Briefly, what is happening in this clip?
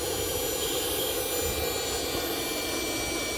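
Small turbojet engines running together: a steady rushing noise with several high whining tones held level over it.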